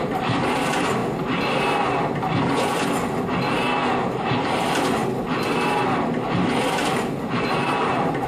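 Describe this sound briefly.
Kayak ergometer worked hard at a fast stroke rate.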